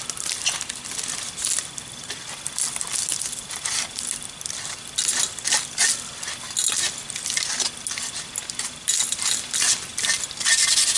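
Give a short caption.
Hot coals and ash being scraped off a Dutch oven lid: irregular scraping and crunching of embers, with clinks against the metal lid.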